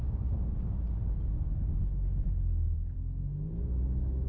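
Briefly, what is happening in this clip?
Catless Audi S3's turbocharged four-cylinder exhaust heard from inside the cabin, revving up and falling back several times.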